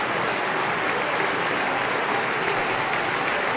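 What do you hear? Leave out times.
Long, sustained applause from a large parliamentary assembly at steady loudness.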